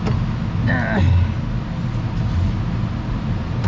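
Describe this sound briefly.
Hand work on the engine.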